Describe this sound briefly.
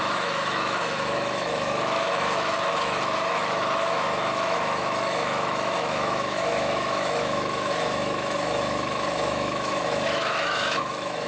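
Scroll saw running, its blade cutting through MDF as the workpiece is fed by hand. It runs steadily, growing harsher in several stretches of the cut.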